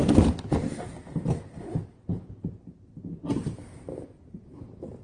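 A large cardboard toy box being handled and opened: irregular scuffing and rustling of cardboard, with a short lull in the middle.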